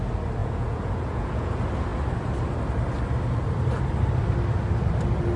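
Steady outdoor background noise: a low rumble and hiss with no distinct event, with a faint steady tone in the second half.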